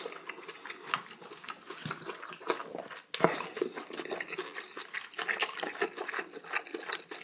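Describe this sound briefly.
A person slurping instant ramen noodles and broth in several loud slurps, with wet chewing between.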